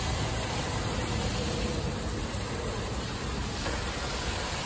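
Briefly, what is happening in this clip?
PDQ LaserWash M5 touchless car wash running its cycle: a steady rushing noise of water spray and machinery, with a low hum underneath.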